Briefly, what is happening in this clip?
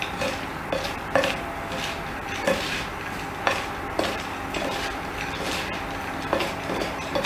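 Two plastic spoons tossing dry roasted chickpeas with chopped tomato and onion on a plate.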